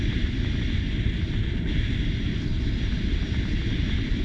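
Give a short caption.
Riding noise from a SYM GTS 250 scooter.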